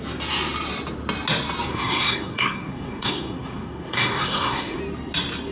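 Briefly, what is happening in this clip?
Metal spoon clinking and scraping against a stainless steel pot while skimming congealed fat off chilled chicken broth: irregular sharp clinks with short scrapes between them.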